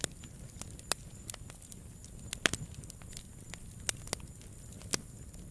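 Fire crackling: irregular sharp pops and snaps over a low, steady rumble, with one louder pop near the middle.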